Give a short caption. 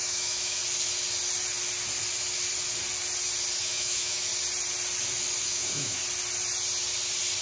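Gravity-feed paint spray gun hissing as compressed air sprays paint onto a sheet-metal panel.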